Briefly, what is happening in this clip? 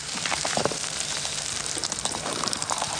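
A jianbing crepe sizzling on a hot griddle, with a metal spatula scraping and tapping against it in short strokes as sauce is spread over it.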